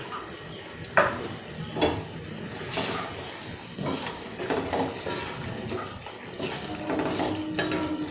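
A spatula stirring thick poppy-seed curry in a steel kadai, knocking and scraping against the pan over a steady hiss. There are two sharp knocks about a half and one and a half seconds in, then a run of scrapes and clinks.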